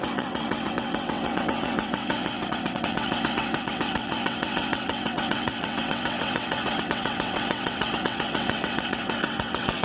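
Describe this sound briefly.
Stihl MS 880's big two-stroke chainsaw engine idling steadily with the chain still, warming up after a cold start.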